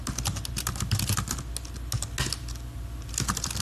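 Typing on a computer keyboard: irregular quick key clicks, one louder keystroke a little before the halfway point and a fast flurry of keys near the end.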